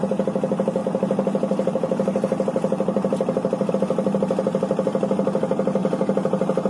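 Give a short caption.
Small wooden fishing boat's engine running steadily with a fast chugging pulse, growing louder as the boat approaches.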